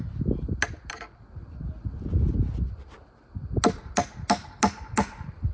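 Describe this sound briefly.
Repeated sharp knocks, as of something hard being struck, in several short runs of quick strikes.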